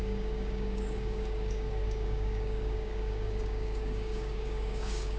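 Steady low hum with a faint constant tone above it, unchanging throughout; no distinct stirring or sizzling stands out.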